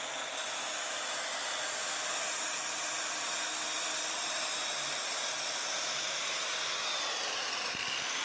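Electric saw motor of a Longde D7 tile and stone cutting table running at speed with its diamond blade spinning, a steady high whine over loud noise. The pitch sags briefly about seven and a half seconds in, then comes back up.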